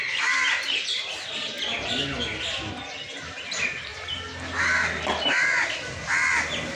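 Crow cawing: one caw about half a second in, then three caws in quick succession from about four and a half seconds in, over faint background bird chirps.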